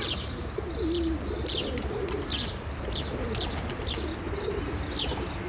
Maribor, Hitra Cesta - pidgeons and bells
hundred pidgeons on a concrete structure above the road, which disappears into a tunnel here.
(tech: SD702, Audio Technica BP4025)